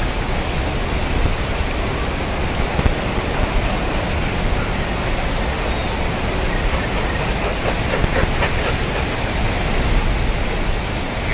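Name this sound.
microphone noise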